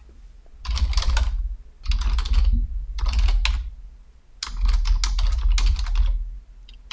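Typing on a computer keyboard: several short bursts of rapid keystrokes with brief pauses between them.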